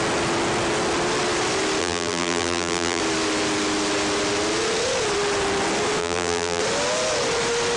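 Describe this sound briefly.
FPV quadcopter's four Racerstar BR2507S brushless motors driving 7-inch three-blade props, heard from on board the craft: a loud buzzing whine of several close tones that sags and rises with throttle over a steady rush of air.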